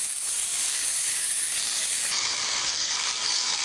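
Cordless Dremel rotary tool on low speed, its cutting wheel grinding through a clay poker chip: a steady gritty hiss that turns harsher and brighter a little over two seconds in.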